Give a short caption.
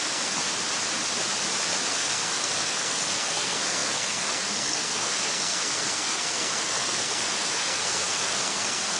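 Waterfall pouring down a rock face into a shallow, stony stream, with the water rushing over the rocks below: a steady, unbroken rush of water with a bright hiss.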